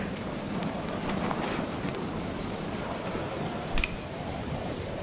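Insects chirping in a steady, rapid, even pulse, with one sharp click about four seconds in.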